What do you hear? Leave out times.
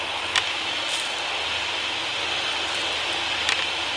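Dyson DC40 upright vacuum cleaner running steadily over a hard floor, with scattered sharp clicks and crackles as bits of grit and debris are sucked up.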